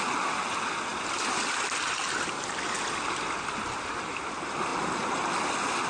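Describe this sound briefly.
Ocean waves washing in.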